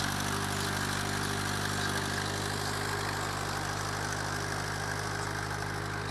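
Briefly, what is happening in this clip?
County Super 4 tractor's four-cylinder diesel engine running at a steady pitch under load while pulling a plough, heard from the driver's seat close to the upright exhaust stack.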